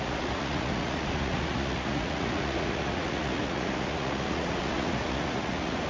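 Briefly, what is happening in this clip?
Heavy thunderstorm rain falling, a loud, steady noise that holds the same throughout.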